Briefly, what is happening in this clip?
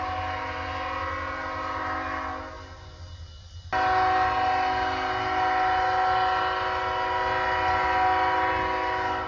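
Diesel freight locomotive's air horn sounding the grade-crossing signal as the train approaches: two long blasts, a short one.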